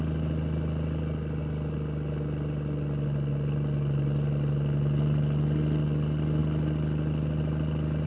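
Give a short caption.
A motor vehicle engine idling steadily.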